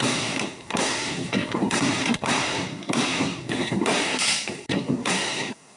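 Large long-handled lever pop rivet gun setting big pop rivets in an aluminum boat deck: about seven sharp snaps, roughly one a second, over a steady hiss. The sound stops abruptly near the end.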